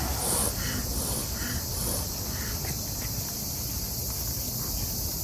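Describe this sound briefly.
Kitten hissing at an approaching adult cat.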